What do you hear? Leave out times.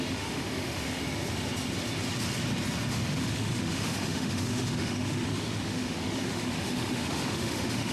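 Intercités Corail passenger coaches rolling past as the train pulls out, wheels running on the rails with occasional knocks. The sound grows steadily louder as the train picks up speed.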